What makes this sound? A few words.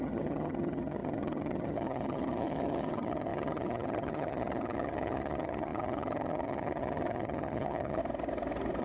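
helicopter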